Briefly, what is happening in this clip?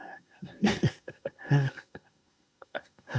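Short, scattered bursts of a man's voice and breath close to a headset microphone, with small clicks and knocks between them as a camera on a tripod is handled.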